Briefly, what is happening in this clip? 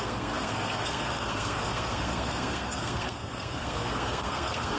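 Heavy rain pouring down in a steady, dense hiss of drops splashing on wet pavement and trees.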